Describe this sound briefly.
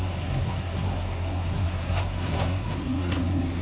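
Diesel engine of a JCB 3DX backhoe loader running steadily at an even speed.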